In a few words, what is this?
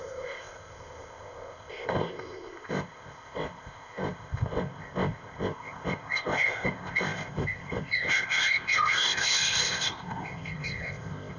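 steam locomotive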